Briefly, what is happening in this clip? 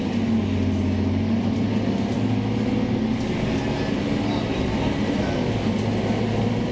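Scania K230UB bus's DC9 five-cylinder diesel engine running with a steady drone, heard from inside the passenger cabin, its hum shifting slightly in pitch along with road noise.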